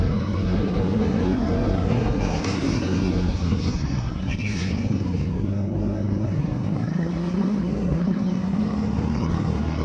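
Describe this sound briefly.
Racing kart engine running close to an onboard camera.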